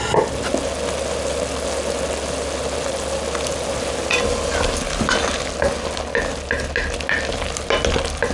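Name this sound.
knife chopping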